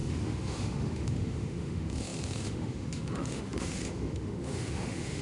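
Many dirt bikes, quad ATVs and motorcycles running together as a steady mass of low engine noise, with some riding slowly past.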